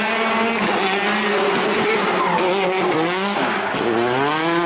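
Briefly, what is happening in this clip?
Peugeot 208 T16 R5 rally car's turbocharged four-cylinder engine revving hard and lifting off through the corners, its pitch rising and falling again and again.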